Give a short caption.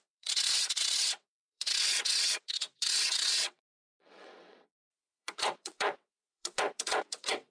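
Small magnetic balls rattling and rolling against each other in four short, loud bursts that each stop abruptly.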